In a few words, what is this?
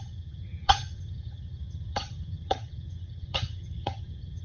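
knocking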